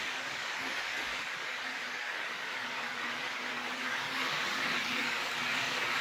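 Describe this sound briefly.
Hornby Class 373 Eurostar OO gauge model train running at full speed on the track.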